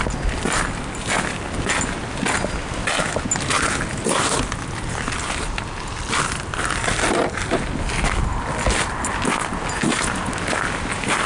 Content warning
Record of the walk and start of the car. On the recording you can hear footsteps on the rocky ground. Opening the car and then putting the key to the ignition and starting the car. Car sound is audible inside the car and may be hard to hear. I made the recording on the zoom H5 Handy recorder. the headphones used are Superlux. I used a SanDisk 32 GB card. Regards :)